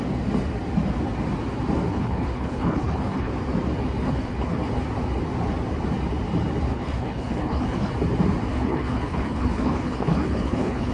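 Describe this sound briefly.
JR East E233 series 5000-number electric train running between stations: a steady rumble of wheels and running gear on the rails.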